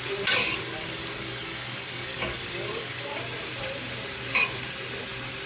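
A few sharp clicks of a cooking utensil against a pan on the stove, a loud one about half a second in and another about four and a half seconds in, over a faint steady hum.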